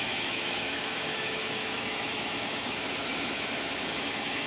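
Spindle of a 1986 Kuraki KV-1000 vertical machining center running at its top speed of 4,000 RPM: a steady, even whir with a faint constant tone over a hiss.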